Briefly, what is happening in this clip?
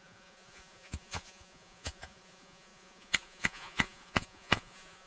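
Sharp knocks of green wood sticks being chopped and worked: a few single knocks.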